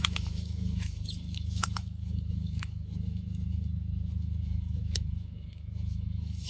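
Young macaque chewing on a corn cob: scattered sharp crunches and clicks with some rustling in the dry leaf litter near the end, over a steady low hum.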